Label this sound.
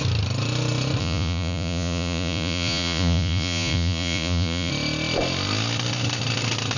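motorcycle engine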